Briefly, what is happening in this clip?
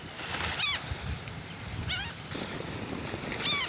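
Wind and small waves on an open sandy shore.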